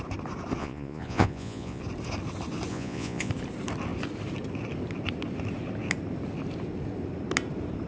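Wading through shallow river water: steady sloshing with a few sharp splashes and knocks, the loudest about half a second and one and a half seconds in, then scattered light ticks.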